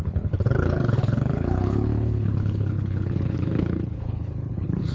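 Dirt bike engine running and revving, its pitch climbing about half a second in and then rising and falling with the throttle.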